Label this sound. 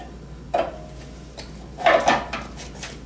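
hand tools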